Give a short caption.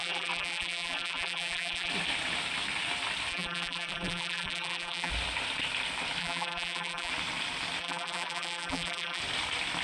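Small fish frying in hot oil in a steel kadai.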